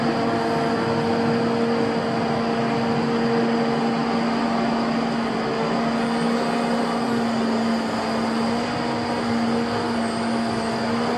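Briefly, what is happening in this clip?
Truck-mounted hydraulic timber crane on a Volvo FH16 log truck working, its hydraulics driven by the running truck engine, giving a steady mechanical whine over the engine noise.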